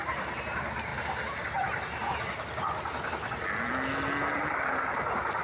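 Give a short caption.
Outdoor ambience: a steady high-pitched buzz over a low, even hiss.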